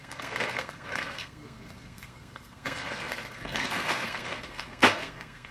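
Soft rustling and shuffling handling noises as someone moves about close to the microphone, with one sharp click or tap about four and a half seconds in, the loudest sound.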